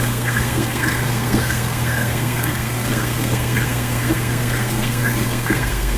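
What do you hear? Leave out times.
Reef aquarium water dripping and trickling in a quick, regular pattern over a steady low pump hum.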